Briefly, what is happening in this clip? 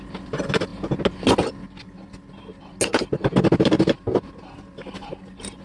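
Small hammer tapping on a thin brass badge laid on a wooden block, in irregular light strikes, with stretches of scraping metal between them: the bent badge being straightened.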